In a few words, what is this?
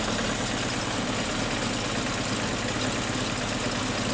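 car engine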